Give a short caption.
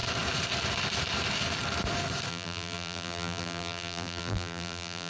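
Stick (shielded metal arc) welding arc with a 2.6 mm electrode, crackling and sizzling steadily with a few sharp spatter pops.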